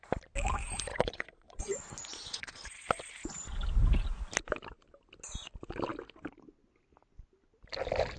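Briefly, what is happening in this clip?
Water splashing and sloshing around a person wading in a lake, in irregular bursts with short quieter gaps.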